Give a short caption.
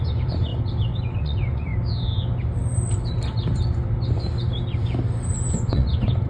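Songbirds chirping: a steady chatter of many short, quick, falling chirps, with occasional higher notes.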